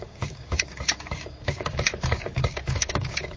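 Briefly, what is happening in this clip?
Socket ratchet clicking in quick, uneven runs as the bolts holding a serpentine belt tensioner bracket are backed out.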